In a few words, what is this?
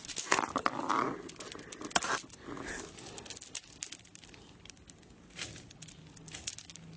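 chains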